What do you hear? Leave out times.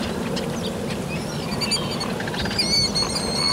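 Sandhill cranes and other birds calling in scattered bursts over a steady low background hum.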